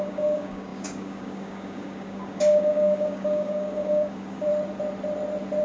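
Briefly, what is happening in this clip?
Morse code sent as a mid-pitched tone keyed on and off in short and long elements: a transceiver's CW sidetone while the HF linear amplifier is keyed to transmit. It plays over a steady low hum.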